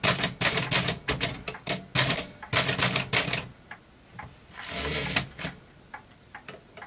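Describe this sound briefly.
Keys of an 1892 Chicago No. 1 type-sleeve typewriter being typed, sharp irregular clacks at a varying pace.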